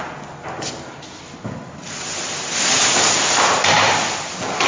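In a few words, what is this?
logs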